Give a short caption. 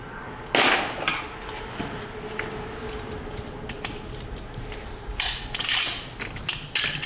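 Steel clutch drums, clutch plates and snap ring of a 6R80 automatic transmission clinking and clattering as they are pried apart, lifted out and set down on a metal workbench.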